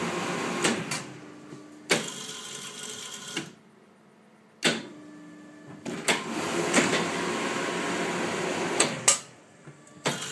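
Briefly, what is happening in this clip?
Minipack FM76scA shrink-wrapping machine working in repeated cycles.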